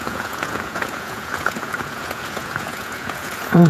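Steady rain falling, with many small drop ticks scattered through it.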